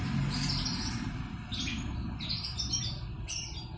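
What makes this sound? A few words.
bird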